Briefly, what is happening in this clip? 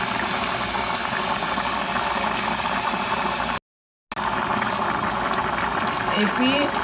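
Pot of rice and black beans at a steady rolling boil, bubbling and hissing evenly.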